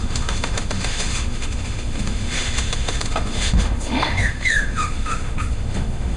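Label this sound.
puppy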